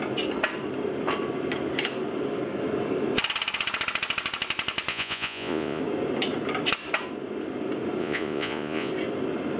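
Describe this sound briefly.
Hydraulic shop press being hand-pumped down to cup a red-hot steel disc into a rounded die. Under it runs steady workshop noise.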